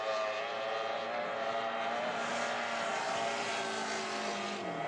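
High-revving racing outboard motor running flat out with a steady high-pitched note, its pitch dropping about five seconds in as the revs come off.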